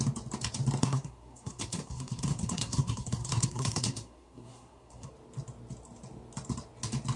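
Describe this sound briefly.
Typing on a computer keyboard.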